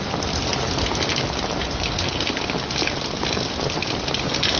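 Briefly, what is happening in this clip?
Steady rain falling.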